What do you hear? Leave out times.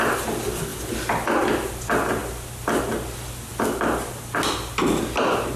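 Hand screwdriver driving screws into a plastic kayak mounting bracket, a short scraping creak with each twist, repeated at irregular intervals.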